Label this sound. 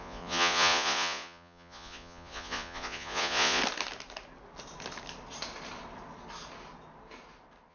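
crisp packet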